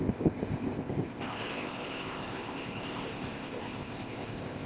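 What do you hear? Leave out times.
Steady background hum and rumble like a motor or engine running.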